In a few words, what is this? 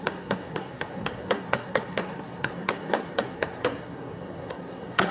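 steel wool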